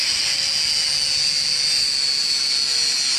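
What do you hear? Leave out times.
Angle grinder with a cutoff disc cutting through a generator's tubular steel frame: a steady, loud grinding hiss over the motor's whine, which wavers in pitch as the disc is pressed into the metal.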